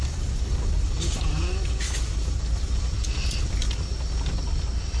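Car cabin during driving: a steady low engine and road rumble from a car moving along a narrow country road, heard from inside. Faint voices are in the background.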